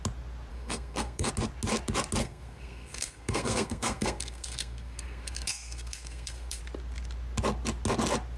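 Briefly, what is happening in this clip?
Ballpoint pen writing on paper: quick scratching strokes and taps in bursts with short pauses between them, over a low steady hum.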